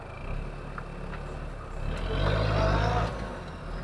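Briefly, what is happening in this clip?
Engine of an off-road 4x4 on big mud tyres held at high revs, its pitch wavering, as the truck churns in a muddy creek.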